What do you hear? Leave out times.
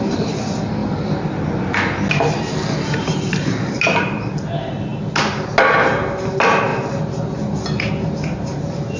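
Wooden rolling pin rolling out paratha dough on a hard surface, with scattered sharp knocks of the pin against the surface.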